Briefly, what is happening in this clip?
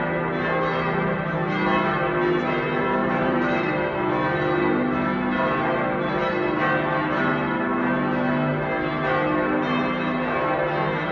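Church bells of Giotto's Campanile ringing together in a continuous, overlapping peal, several bells of different pitch striking over and over without a pause.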